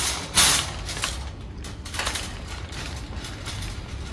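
Wire shopping cart being pushed along a store floor, its wheels and basket rattling and creaking, with one loud sharp clatter about half a second in.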